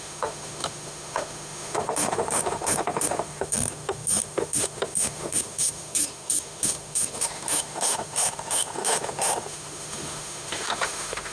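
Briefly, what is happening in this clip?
Clicks and knocks of hand tools and parts on a Cub Cadet riding mower's engine compartment as it is put back together after a wiring repair.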